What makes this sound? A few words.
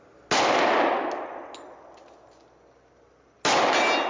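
pistol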